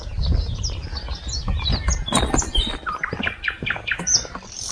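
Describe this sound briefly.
Wild songbirds chirping and whistling, many short calls overlapping.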